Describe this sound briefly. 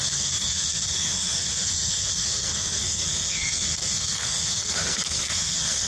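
Dry leaf litter rustling and crackling as the monkeys move and handle food on the ground: a few light crackles.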